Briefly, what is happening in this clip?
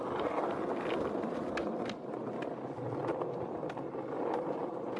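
Skateboard wheels rolling on concrete, broken by repeated sharp pops and landing cracks of the board, with the trucks scraping along a concrete ledge in a grind.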